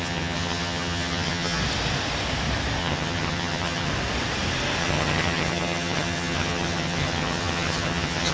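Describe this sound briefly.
Wind rushing over a phone's microphone: a steady noise with a low rumble.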